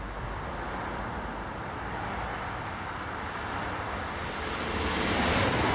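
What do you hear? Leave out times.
Electric passenger train, a DB class 101 locomotive hauling a long rake of coaches, approaching at speed.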